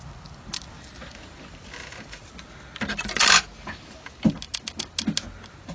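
Hands handling small craft embellishments on a desk: a brief rattling clatter a little over three seconds in, then several light clicks.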